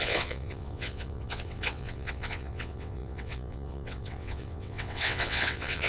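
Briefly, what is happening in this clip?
Small plastic packet handled and pulled open by hand, crinkling in short bursts.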